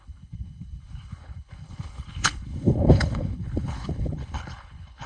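Footsteps of a hiker on a rocky dirt trail, a scuff or crunch roughly once a second, over a low rumble of wind on the microphone.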